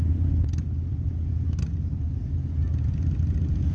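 Harley-Davidson V-Rod's V-twin engine with a Vance & Hines exhaust, a steady low rumble at slow riding speed among other motorcycles. Two short sharp ticks come about a second apart early on.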